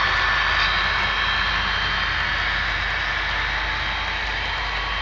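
HO scale model freight cars rolling past on the track: a steady whir of small metal wheels on rail with a few faint high tones, slowly fading as the train moves away.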